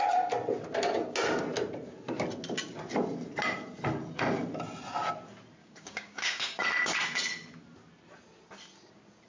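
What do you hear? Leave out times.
Irregular metallic knocks and clanks from hand-tool work on the VW Bus's sheet-steel floor panels, some ringing briefly.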